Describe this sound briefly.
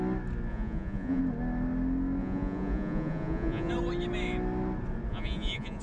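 Porsche Cayman GT4's 3.8-litre flat-six accelerating hard under full throttle.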